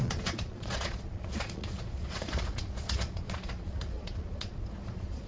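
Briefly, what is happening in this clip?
Newspaper crinkling and ticking irregularly under the paws and claws of four-week-old rough collie puppies as they scramble and play on it.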